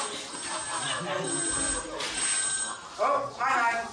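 A telephone ringing twice near the end, two short rings in quick succession.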